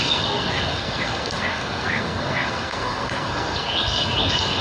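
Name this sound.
duck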